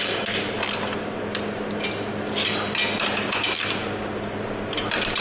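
Hand ratchet clicking in several short runs as a bolt is turned in on the engine's front accessory bracket, with small metal tool clinks, over a steady low hum.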